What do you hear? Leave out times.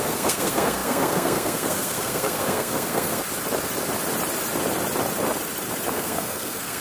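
Bajaj Pulsar RS 200 motorcycle's single-cylinder engine running on the road, mixed with heavy wind rushing over a helmet-mounted camera's microphone.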